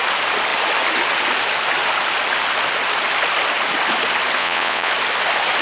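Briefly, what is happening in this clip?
Shallow creek rushing steadily over gravel riffles, a constant even water noise.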